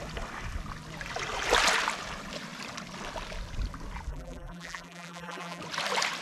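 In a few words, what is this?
sea waves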